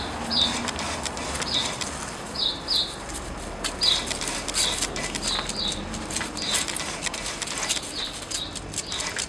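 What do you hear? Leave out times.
A small bird chirping: short, high, falling notes, often in quick pairs or runs.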